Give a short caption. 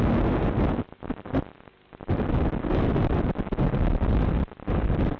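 Loud, irregular surges of harsh noise in an FPV quadcopter's recorded audio.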